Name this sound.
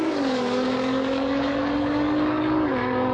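race car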